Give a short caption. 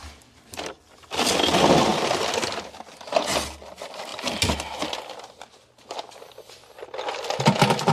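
Ice clattering and cracking as it is knocked out of homemade ice-maker containers and dumped into a bucket. It comes in three long runs.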